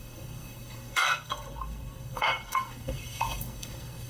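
Glass wine bottles clinking and knocking against each other about four times as they are gathered up in the arms.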